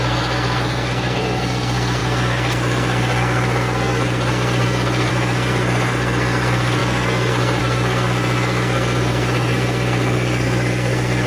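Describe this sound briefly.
A vehicle engine idling steadily: a constant low hum with many overtones that does not change in pitch or loudness.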